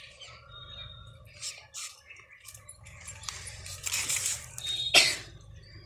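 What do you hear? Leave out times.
Outdoor garden ambience: occasional bird chirps over scattered rustling and footsteps on dry ground.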